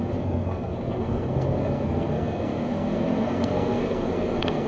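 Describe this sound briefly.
Car engine and road noise heard from inside the cabin while lapping a race circuit, the engine note rising and falling with throttle and gear changes.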